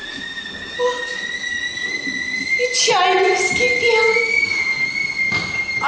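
A steady high whistle-like tone, rising slightly in pitch, held throughout, with a brief vocal exclamation about three seconds in.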